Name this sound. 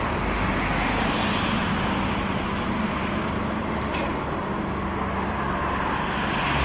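excavator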